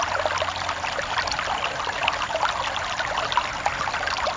Sound of water, Small streams
Zoom H2n MS+XY